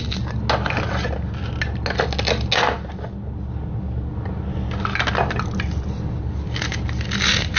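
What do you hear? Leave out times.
Hard plastic toy fruit and vegetable pieces clicking and knocking together as they are handled.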